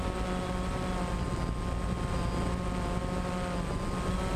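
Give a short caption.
DJI Phantom quadcopter's motors and propellers whining steadily while it hovers, heard from the camera slung beneath it, the pitch wavering slightly as the motors adjust.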